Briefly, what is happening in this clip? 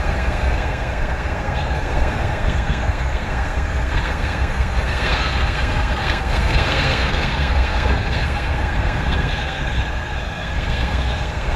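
Wind rushing over the microphone while riding a LiveWire electric motorcycle, with the faint whine of its electric motor slowly drifting in pitch as the speed changes.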